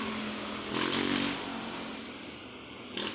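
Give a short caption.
A motor vehicle passing on a wet street.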